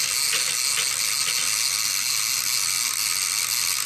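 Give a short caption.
Line-counter trolling reel cranked steadily by hand, its gears and line counter whirring as fluorocarbon line winds onto the spool.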